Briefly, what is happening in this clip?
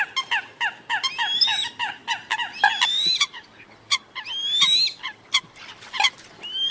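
Eurasian coots calling in a dense, overlapping run of short, sharp calls, several birds at once, some calls bending upward in pitch.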